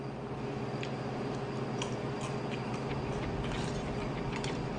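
A steady low mechanical hum, with a few short clicks over it.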